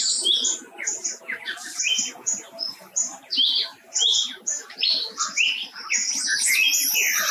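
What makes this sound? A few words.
animal calls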